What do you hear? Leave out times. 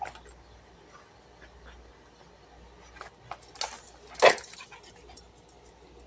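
A pug in a plastic cone collar moving about close by.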